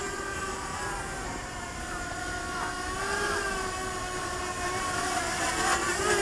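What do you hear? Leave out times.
Eachine EB185 racing quadcopter's brushless motors and propellers whining in flight, the pitch wavering up and down with throttle.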